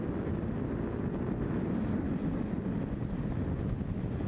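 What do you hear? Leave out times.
Ducati Multistrada 950's L-twin engine pulling in sixth gear from about 5,000 rpm as the throttle is opened for a roll-on, under heavy wind rush on the microphone at highway speed.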